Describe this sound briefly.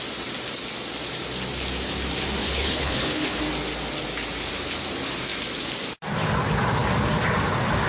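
Heavy rain falling steadily on a wet paved street, an even hiss.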